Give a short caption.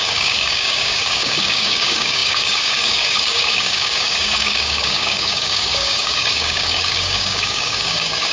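Marinated fish pieces frying in hot oil in a pan: a steady sizzling hiss.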